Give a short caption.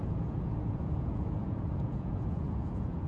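Airbus A350-900 cabin noise during takeoff: a loud, steady, deep rumble from the Rolls-Royce Trent XWB engines at takeoff thrust.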